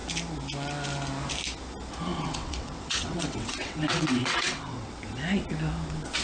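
Small objects and packaging being handled: short clicks and rustles of jewelry findings and their wrappings, the sharpest about three to four seconds in, with a faint low voice murmuring underneath.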